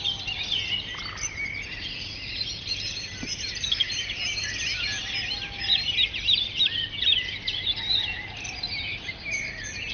5H46 EN BORD DE SÈVRE, réveil merveilleux dans les Marais du Poitou. Les acteurs naturels sont Hyperactifs entre 2 averses en ce printemps souvent pluvieux!